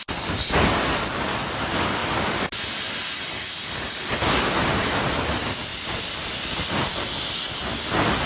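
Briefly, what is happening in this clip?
A 280 W laser cutter cutting 23 mm plywood, with a loud steady hiss of air at the cutting head.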